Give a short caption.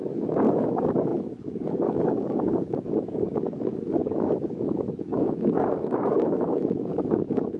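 A flock of greater flamingos calling all together: a continuous low chatter that swells and dips, with two brief lulls.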